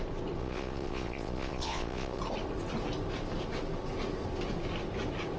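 Eating sounds: chewing pickled food, with small clicks and scrapes of a fork in a bowl.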